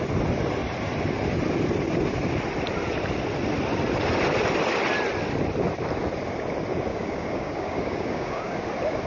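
Ocean surf breaking and washing through shallow water in a steady rush, swelling to a louder wave wash about three and a half to four and a half seconds in.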